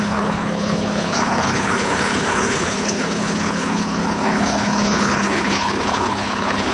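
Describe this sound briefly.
An engine running steadily at a constant speed, with small shifts in pitch but no revving.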